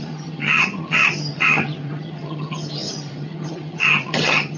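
Crow cawing: three caws in quick succession about half a second in, then another run of caws near the end, with a single sharp click among them.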